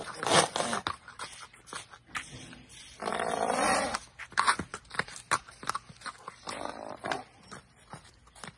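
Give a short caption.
Arabian horse's hooves clip-clopping on a paved road as it is led in hand, in uneven, prancing steps.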